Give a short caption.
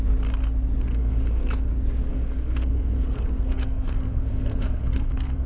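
Irisbus Cityclass city bus with a CNG (natural-gas) engine driving along, heard from the driver's seat: a steady engine hum and road rumble, with frequent rattles and clicks from the bus's interior fittings.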